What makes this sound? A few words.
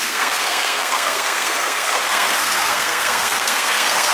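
creek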